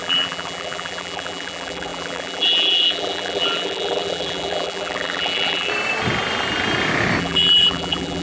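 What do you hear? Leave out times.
Vehicle horns beeping in city traffic.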